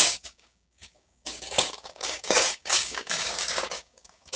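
Glittery gift wrapping paper crinkling and tearing as a present is unwrapped by hand, in irregular rustling spurts with short pauses between.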